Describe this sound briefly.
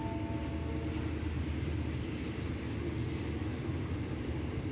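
Passenger coaches of a commuter train rolling past the platform as the train pulls out: a steady, loud rumble of wheels on the rails.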